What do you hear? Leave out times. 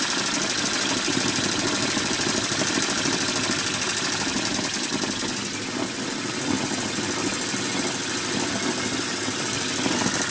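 Homemade single-cylinder steam engine running fast on live steam from a homemade boiler. It makes a rapid, even beat over a continuous hiss of escaping steam.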